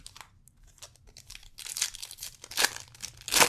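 Foil wrapper of a Bowman Chrome trading-card pack being torn open and crinkled by hand in a few short rips, the loudest about three and a half seconds in.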